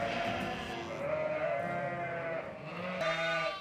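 Sheep bleating in a lambing shed: one long, drawn-out bleat over the first three seconds, then a shorter bleat near the end.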